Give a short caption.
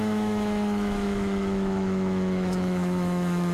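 Honda K24 inline-four engine swapped into a Mazda Miata, running hard through a road tunnel.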